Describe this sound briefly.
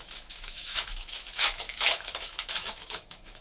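Foil trading card pack torn open by hand.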